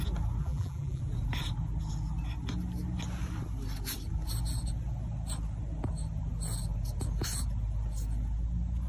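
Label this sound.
vehicle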